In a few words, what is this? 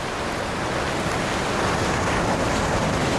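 waves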